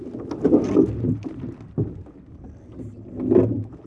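Water sloshing and splashing around a small plywood skiff as it is pushed off and set going, with two louder swishes, one about a second in and one near the end.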